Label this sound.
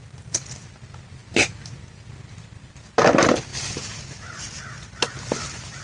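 pruning shears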